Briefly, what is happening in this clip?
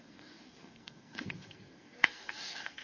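Pages and cover of a large hardcover comic book being handled and turned by hand.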